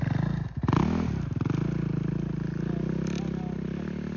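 Dirt bike engine revving as the bike rides a track on lake ice. The engine note drops briefly about half a second in, climbs again, then holds steadier and slowly fades as the bike moves away.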